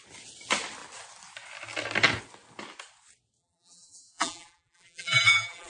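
Rustling and brushing of artificial flower stems and plastic leaves being pushed into a woven basket, in several short bursts with a quiet gap in the middle.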